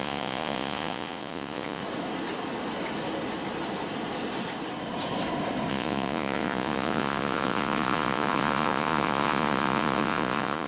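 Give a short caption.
Coleman InstaStart propane grill stove's burner running under a lidded pot of steaming water: a steady rushing hiss that dips briefly a few times.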